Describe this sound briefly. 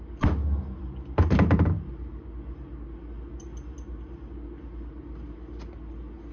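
Sharp metal clicks and clinks of a small open-end wrench working on the metal ferrule of a stubby screwdriver as it is put back together.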